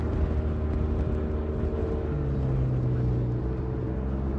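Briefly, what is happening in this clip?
Motorcycle engine running while riding.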